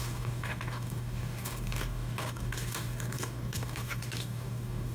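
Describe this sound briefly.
Sticker sheet being handled close by: crinkling, small clicks and short scrapes as a planner sticker is peeled off its backing.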